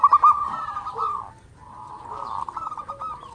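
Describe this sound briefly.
Local-strain zebra dove (perkutut) singing over and over, each phrase a fast run of short cooing notes, with short pauses between phrases.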